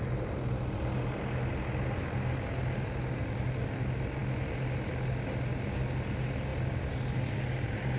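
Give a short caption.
New Holland TD-series diesel tractor engine running at a steady speed.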